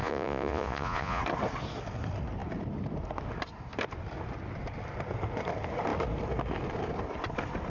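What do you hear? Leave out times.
Skateboard wheels rolling over concrete pavement as the rider pushes along, a steady rolling rumble broken by a few sharp clicks.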